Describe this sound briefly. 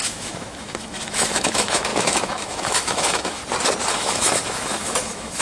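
Fabric pouch rustling as thin metal plates and a paper sleeve are slid out of it.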